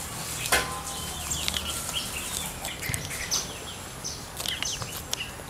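Kitchen scissors snipping dried squid, a few light clicks with the sharpest about a second in, over birds chirping in the background.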